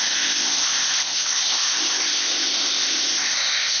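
Plasma torch on a CNC cutting table cutting steel plate: a loud, steady hiss of the arc and air jet.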